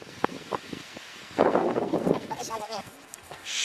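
Gusts of wind buffeting the microphone, one at the start and a longer one about one and a half seconds in, with a brief distant voice after it and a short hiss near the end.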